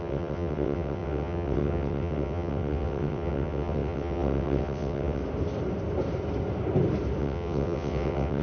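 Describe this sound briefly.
Running noise inside a Kintetsu Urban Liner plus limited-express car at speed: a steady rumble of wheels on rail with a continuous hum and a few sharp clicks.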